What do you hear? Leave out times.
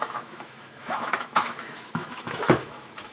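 A coil of 14-gauge aluminum craft wire being handled and pulled loose by hand: scattered light clicks and rustles as the loops shift against each other.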